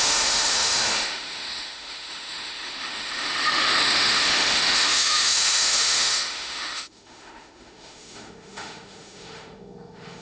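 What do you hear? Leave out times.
Large angle grinder with a diamond blade cutting through a black granite slab.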